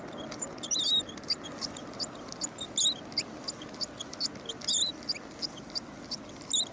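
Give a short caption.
Birds singing at dusk.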